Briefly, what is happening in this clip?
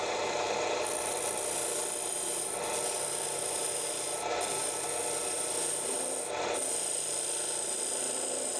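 Homemade wood lathe spinning a small wooden workpiece while a hand-held tool cuts into it.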